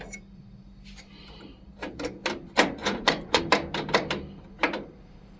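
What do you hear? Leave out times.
Two quick runs of sharp clicks and taps, hard plastic against metal: a cassette case knocked and slid along a laser cutter's metal X-axis rail and frame as it is used as a spacer gauge.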